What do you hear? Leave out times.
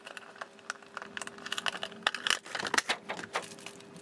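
Clear plastic bags and bubble wrap crinkling and rustling in irregular bursts as packaged goods are unwrapped by hand.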